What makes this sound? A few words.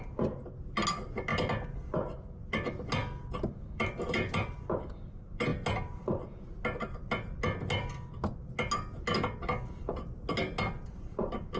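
wrench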